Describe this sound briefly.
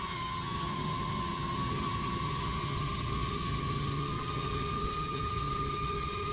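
Brushless motors and ducted propellers of a GEPRC Crown HD cinewhoop drone whining steadily in flight.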